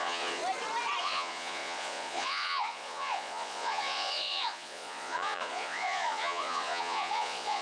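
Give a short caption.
Many children's voices talking and calling out over one another, with the steady spray and splash of splash-pad water jets underneath.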